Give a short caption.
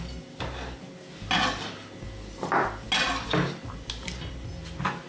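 Quartered cherry tomatoes being gathered off a wooden cutting board and dropped into a glass bowl: a series of about eight irregular knocks and light clinks.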